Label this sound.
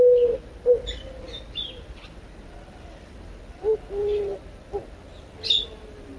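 bird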